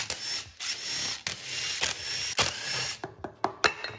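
Makita cordless impact driver rattling in several bursts as it undoes the screws of a Yamaha SR500 engine's crankcase, followed near the end by a few sharp metallic clicks and knocks.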